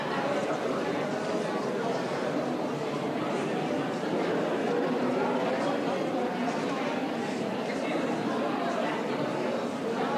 A group of people is talking in flemish, you can not hear exact words only distant chatter.
murmuring, distant, ambience, murmur, chatter, indistinct, crowd, people, voices, talking